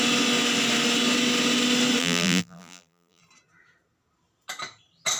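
Electric mixer grinder (mixie) run in one short burst of about two and a half seconds to coarsely crush cumin, garlic, shallots and green chillies, then switched off, its motor pitch dropping as it spins down before it stops abruptly. Two sharp knocks follow near the end.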